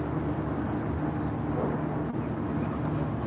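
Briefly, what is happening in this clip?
A steady low drone, a constant mechanical hum under a rumbling noise, with no breaks or changes.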